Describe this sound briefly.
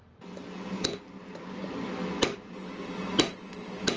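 Hammer blows on red-hot iron on an anvil during hand forging.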